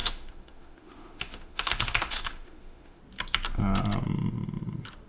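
Typing on a computer keyboard in quick bursts of keystrokes with short pauses between, while a line of C# code is written. About three and a half seconds in there is a brief low hum of voice.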